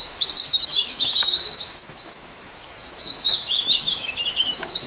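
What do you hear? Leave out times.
A flock of small birds chirping constantly, many short high-pitched calls overlapping without a break.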